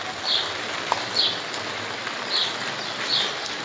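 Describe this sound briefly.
Steady rain falling on a wet street, with scattered sharp taps of drops hitting an umbrella overhead.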